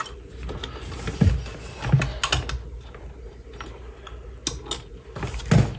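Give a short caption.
Plastic clicks and rattles of a relay cover being worked by hand back onto a fridge compressor's terminals, with three sharper snaps.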